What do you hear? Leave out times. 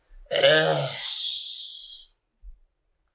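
A man groaning in pain: four long, drawn-out wordless groans with short pauses between them.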